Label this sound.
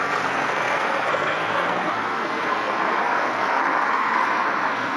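bus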